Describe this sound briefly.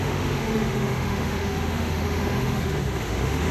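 Heavy diesel engine of earthmoving machinery running steadily at a low pitch.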